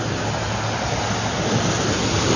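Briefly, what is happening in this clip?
Small waves breaking and washing up a sandy beach, a steady rush of surf.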